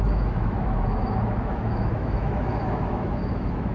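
Steady outdoor background noise with faint, short high-pitched chirps repeating irregularly, about two a second.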